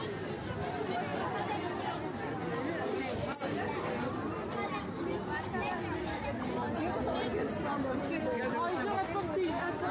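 Many passers-by talking at once: overlapping, indistinct conversation from a crowd of pedestrians. A single brief, sharp click cuts through about three and a half seconds in.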